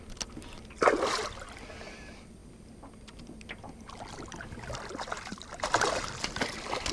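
A hooked bass splashing at the surface beside a boat, in bursts: a sudden loud one about a second in, and more splashing near the end.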